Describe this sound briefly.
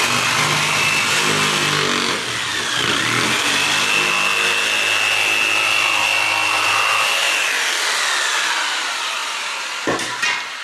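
Ryobi jigsaw cutting plywood.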